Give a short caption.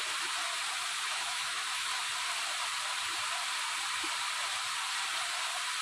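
Waterfall: a steady, even rush of falling water, heard mostly as a high hiss with almost no low rumble.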